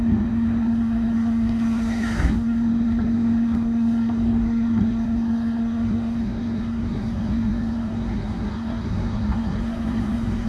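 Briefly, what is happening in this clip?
Kenworth McNeilus rear-loader garbage truck running with its engine held at raised, steady revs to power the hydraulic cart tipper.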